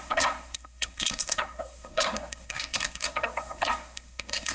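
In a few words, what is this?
ratchet wrench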